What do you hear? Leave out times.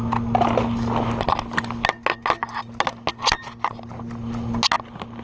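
Airsoft guns firing.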